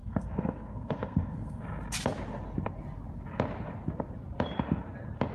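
Aerial fireworks bursting: a run of about ten sharp bangs at irregular intervals, the loudest a little over two seconds in with a brief crackling hiss after it.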